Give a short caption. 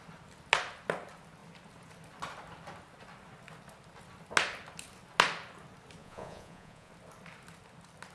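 Wood fire burning in a fireplace, crackling with sharp, irregular pops over a faint steady hiss. The pops come in uneven clusters, a few of them loud.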